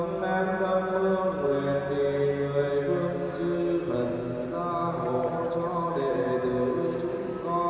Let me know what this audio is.
Soundscapes > Other
Buddist Temple - Bai Dinh Pagoda, Vietnam
Recording of a buddist monk singing in Bai Dinh Temple, Vietnam. 7/1/25